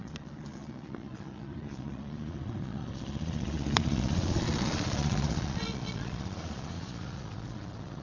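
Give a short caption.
Street traffic: a steady low engine hum.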